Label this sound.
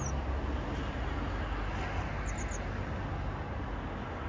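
traffic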